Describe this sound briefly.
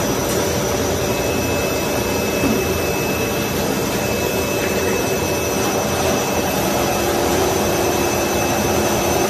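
PVC pipe extrusion machine running.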